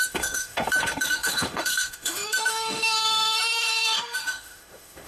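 A run of knocks and clatter as a goat's hooves leave a milking stand. Then, about two and a half seconds in, a goat bleats once, a long drawn-out call lasting about two seconds.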